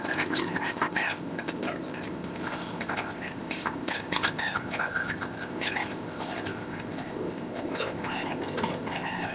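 Metal clinks and rattles as steel wire ball-return rails and frame parts are handled, over a humming tone that glides up and down in pitch, rising near the end.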